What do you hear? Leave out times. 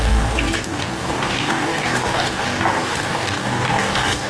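Chicken pieces in a flour and potato-starch coating deep-frying in a pot of hot oil: a dense, steady crackle and sizzle of bubbling oil.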